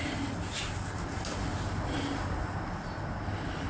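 A few faint clicks of front-panel buttons being pressed on a Lab.Gruppen IPD rack amplifier, spaced under a second apart, over a low steady hum.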